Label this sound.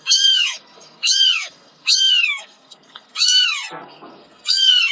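cat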